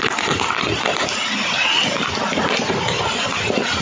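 Footsteps and rustling on dry leaf litter and dirt on a steep trail. A quick cluster of sharp crackles and clicks comes in the first second or so, then a few scattered clicks over a faint outdoor background.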